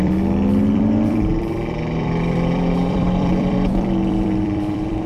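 Audi RS3's 2.5-litre turbocharged five-cylinder engine revving hard under full throttle in second gear on track. The engine note climbs, drops sharply about one and a half seconds in as the revs fall, then climbs again, with a shift in tone about four seconds in.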